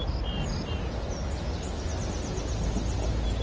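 Small songbirds chirping in short repeated calls, with a fast high trill in the second half, over a steady low rumble of outdoor background noise.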